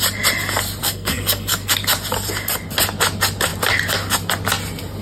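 Foam-padded ink blending tool brushed and dabbed along the edge of a paper card to ink it: a quick, irregular run of short scuffing strokes.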